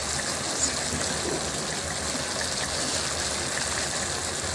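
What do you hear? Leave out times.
Chicken and potato pieces sizzling steadily as they fry in a wok, with a few faint clicks.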